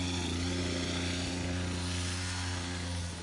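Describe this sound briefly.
Small dirt bike engine running at a steady pitch.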